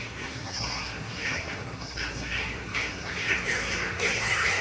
Soundscapes > Urban
Jackdaws, swifts, sparows pigeons and other birds at the evening in Rostrenen. Birds are flying aroud in a large place. Some cars and other anthropic sounds.